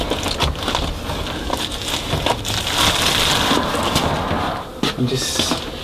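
Foil-faced bubble insulation wrap crinkling and crackling as it is handled and pulled into place around a box.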